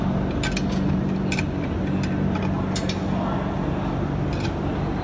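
Hand ratchet working the mounting nuts off a truck air-suspension bag: a few sharp metallic clicks spaced a second or so apart, over a steady low hum.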